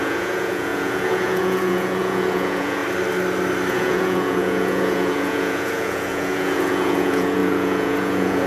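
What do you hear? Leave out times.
Hoover Total Home Pet upright vacuum running steadily, its brushroll turning on a freshly fitted belt as it picks up cat litter from carpet.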